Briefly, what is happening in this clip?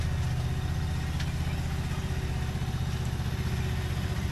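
Mini loader's engine running steadily with a low, even drone as the small machine drives slowly forward with its bucket down.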